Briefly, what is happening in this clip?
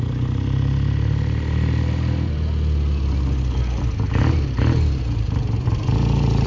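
Vintage motorcycle engine running close by as it is ridden, its fast pulse rising and easing with the throttle.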